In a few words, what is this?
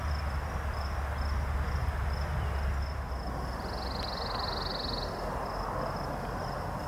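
engine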